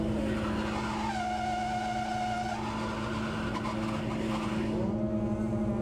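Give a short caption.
Fishing boat's deck machinery and engine running with a steady drone.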